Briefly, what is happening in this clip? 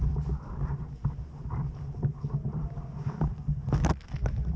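Low rumbling handling and movement noise on a body-worn camera's microphone, with scattered sharp clicks and knocks.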